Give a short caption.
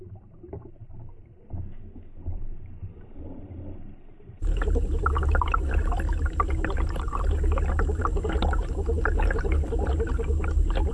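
Muffled underwater noise picked up by a submerged camera.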